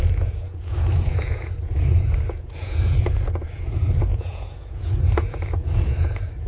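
Wind rumbling on the microphone of a bicycle's handlebar camera, swelling about once a second, over a cyclist's hard breathing on a steep climb, with scattered light clicks from the bike.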